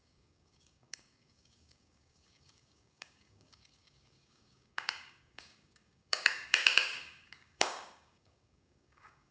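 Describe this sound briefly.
Pressed eyeshadow being crushed and scraped in its compact with a utensil.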